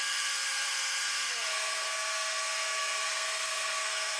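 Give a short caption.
Engine-driven welding machine running steadily.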